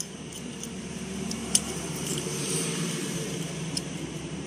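A few sharp metallic clicks from a motorcycle gearbox's gearshift mechanism, worked by hand as gears are shifted, over a steady low mechanical hum.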